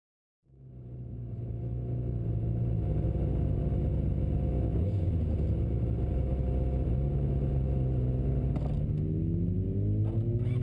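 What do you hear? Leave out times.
Yamaha R6 sportbike's inline-four engine running close to the bike-mounted camera.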